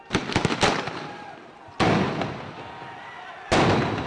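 Tear gas shells going off: a rapid cluster of sharp bangs in the first second, then two single heavier blasts, about two seconds in and near the end, each trailing off in an echo.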